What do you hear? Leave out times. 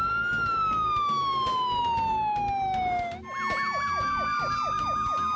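Fire engine sirens in quick cuts. First a fast warbling yelp.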